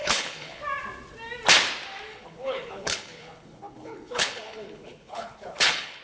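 Long-lashed Hungarian herdsman's whip cracked again and again as it is swung overhead: five sharp, loud cracks, about one every one and a half seconds, with a lighter crack between the last two.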